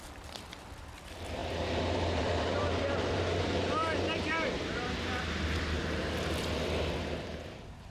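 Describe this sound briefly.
Tyre noise on a wet road.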